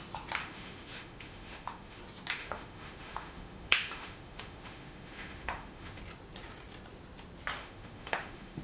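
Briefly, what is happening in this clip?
Folded paper origami units crinkling and clicking in the hands as one unit is pinched together and worked into another with a thin flat tool: irregular short crackles and taps.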